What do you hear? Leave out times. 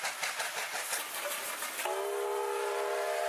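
Steam locomotive 3801, a NSW C38 class Pacific, working hard with a fast, even beat of exhaust chuffs.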